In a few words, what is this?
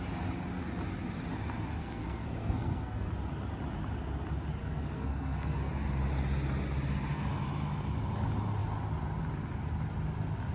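engine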